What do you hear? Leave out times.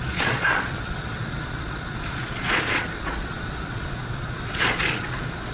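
Kitchen knife cutting green onions on a wooden chopping board.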